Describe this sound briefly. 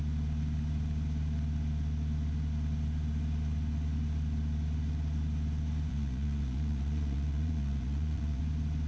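Piper Warrior III's four-cylinder Lycoming O-320 engine and propeller droning steadily, holding constant power with no change in pitch.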